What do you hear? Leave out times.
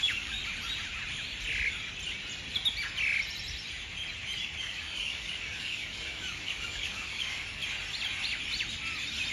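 Birds chirping and calling in a dense, continuous chorus of short high notes, with a few louder calls standing out now and then.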